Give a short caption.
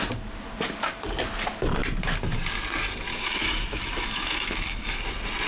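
A large bit boring a hole into plywood: irregular crunching and scraping of wood being cut.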